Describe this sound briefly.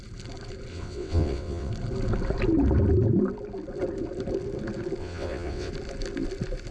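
Muffled underwater sound picked up by an action camera in its housing: low rumbling water movement and bubbling, with scattered clicks and knocks.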